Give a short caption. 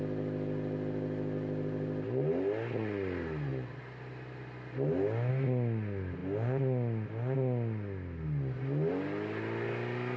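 Honda Element's 2.4-litre four-cylinder engine heard at the tailpipe of an Injen cat-back exhaust: idling steadily.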